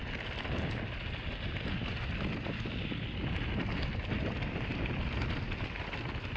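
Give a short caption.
Mountain bike ridden over a loose gravel dirt track: tyres crunching on stones and the bike rattling, with wind rumbling on the camera's microphone.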